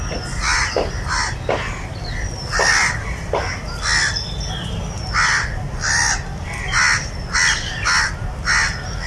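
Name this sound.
bird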